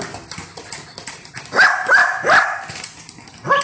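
Young golden retriever barking: three quick high barks about two seconds in and another near the end, with scattered short taps between them.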